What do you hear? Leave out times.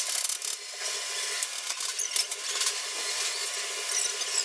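Sped-up workshop noise from metalwork on a sheet-metal table: a fast, uneven clatter of clicks and rasping with little low end.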